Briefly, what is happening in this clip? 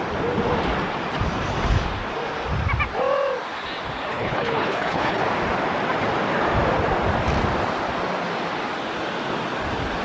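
Surf on the beach mixed with wind noise on the microphone, steady.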